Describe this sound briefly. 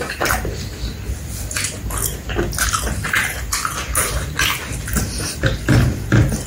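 Close-miked eating sounds: chewing a mouthful of roti and curry, with irregular wet clicks and soft squelches.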